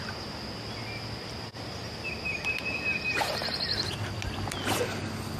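Steady high-pitched drone of insects, with a short bird call near the middle and a few sharp clicks around two and a half and four and a half seconds in.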